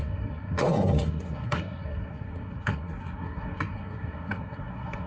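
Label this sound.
ball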